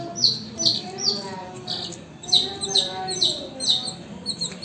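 Newly hatched chicks peeping over and over, each short high peep falling in pitch, about two or three a second.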